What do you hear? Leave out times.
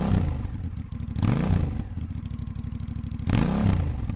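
Honda CMX1100 Rebel's parallel-twin engine running with no muffler, idling and revved in a series of short throttle blips that rise and fall in pitch.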